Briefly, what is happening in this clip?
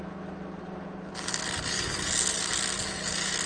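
Stick welding with a Lincoln 225 arc welder: the arc crackles and sizzles in several long runs broken by short pauses, over a steady low hum from the welder.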